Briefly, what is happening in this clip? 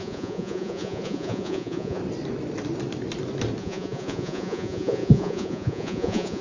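Courtroom background noise.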